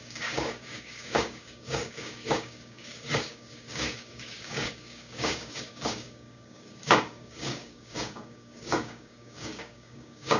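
Kitchen knife chopping cabbage on a cutting board: a string of irregular knocks, roughly two a second, a few of them louder than the rest.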